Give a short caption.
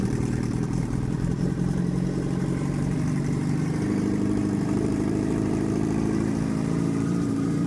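Yamaha R6 sport bike's inline-four with a Coffman Shorty slip-on exhaust, cold-started.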